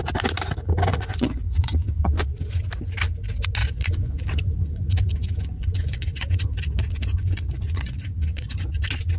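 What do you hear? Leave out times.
Thin aluminium drink cans being scored and cut with a craft knife and handled: irregular clicks, scrapes and crinkles of the can metal, over a steady low hum.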